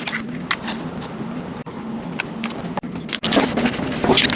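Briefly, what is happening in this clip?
Light scattered clicks and taps of small plastic tools on a laptop's aluminium case.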